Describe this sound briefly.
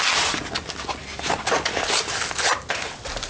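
Handling of a zip-up fabric screwdriver-bit case: fabric rustling and light clicks of small metal bits being picked out and fitted into a screwdriver handle.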